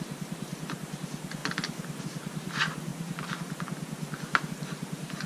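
Small irregular clicks and scratches of a clear laser-cut plexiglass buckle and a fabric headgear strap being handled and threaded together, over a steady low hum.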